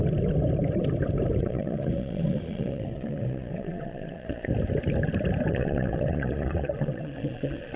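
Muffled underwater water noise recorded just below the surface: a dense, steady low rush of moving water with faint scattered clicks.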